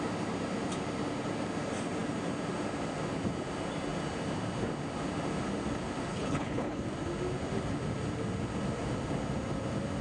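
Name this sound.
subway train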